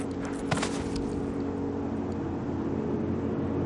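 Steady blizzard wind blowing, with faint low held tones underneath and a few faint clicks about a second in.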